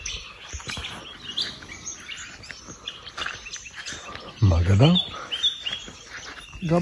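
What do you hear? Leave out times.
Outdoor birdsong: many small birds chirping and calling, with short overlapping notes throughout.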